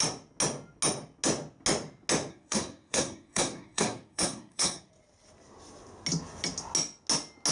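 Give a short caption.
Hammer blows on a drift held in a tractor half-shaft bearing housing, knocking out the old leather oil seal.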